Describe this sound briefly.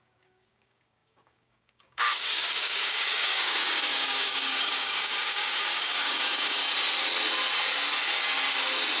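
Electric angle grinder with a sanding disc running against a steel panel: a steady high whine over a harsh rasping hiss.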